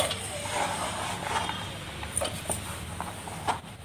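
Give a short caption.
Chopped bottle gourd pieces being gathered off a cutting board by hand and dropped into a steel mixer-grinder jar: a few faint, scattered knocks and scrapes.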